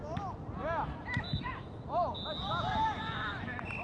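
Soccer players shouting and calling out on the pitch as a rebound shot goes in, with a couple of dull knocks of the ball about a second in. In the second half a steady high whistle tone sounds for over a second.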